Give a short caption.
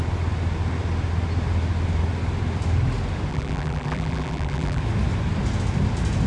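Interior noise of a Class 165 Networker Turbo diesel multiple unit.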